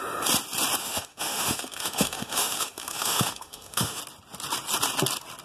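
Irregular crinkling and rustling, with small scratchy clicks, as a new sneaker is handled and turned over in its shoebox.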